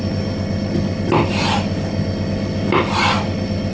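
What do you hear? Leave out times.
Kitchen knife slicing boiled carrots into sticks on a wooden cutting board.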